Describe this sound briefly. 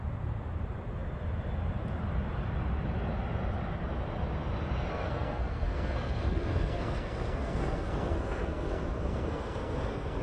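Jet noise from an Airbus A220-300's Pratt & Whitney PW1500G geared turbofans as the airliner comes in on approach and lands: a loud, steady rushing roar.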